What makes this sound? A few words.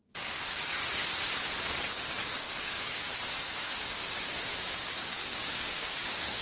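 bandsaw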